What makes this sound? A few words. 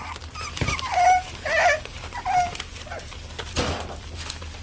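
puppies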